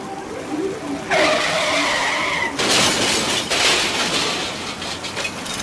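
Car tyres screeching in a skid for about a second and a half, then a crash with shattering glass, the noise staying loud for a couple of seconds before fading.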